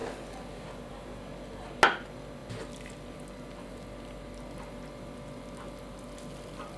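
Curry instant noodles and broth poured from a pot onto a plate, with soft liquid sloshing and small ticks. A single sharp knock of a dish about one and a half seconds in, over a steady faint hum.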